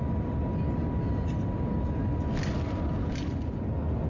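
Shanghai Maglev at high speed heard from inside the passenger cabin: a loud, steady low rumble. A faint high whine runs through the first half, and a few faint ticks come near the middle and later.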